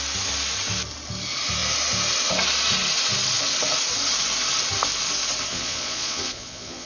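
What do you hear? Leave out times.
Diced radish kimchi frying in hot oil in a nonstick pan, a steady loud sizzle as it is stirred with a wooden spoon. A few clicks of the pieces and spoon against the pan come first.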